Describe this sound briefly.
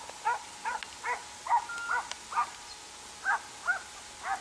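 Scent hounds baying while trailing a hare.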